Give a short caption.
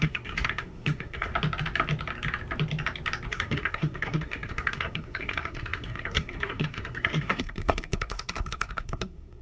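Steady, fast typing on a 65% mechanical keyboard with stock Akko Haze Pink silent linear switches, whose rubber stem dampeners keep the keystrokes low-noise.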